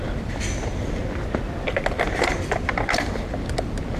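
Reloading an airsoft shotgun by hand: small plastic clicks as a shell is handled and loaded, with a quick cluster of sharper clicks from about one to three seconds in.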